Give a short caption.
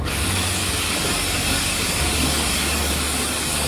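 Steam locomotive hauling the train, heard from the carriages behind.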